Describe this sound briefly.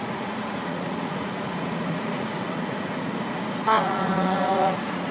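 Truck-mounted crane's engine running steadily.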